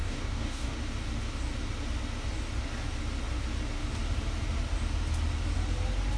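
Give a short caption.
Double-decker bus engine idling with a steady low rumble, heard from the upper deck.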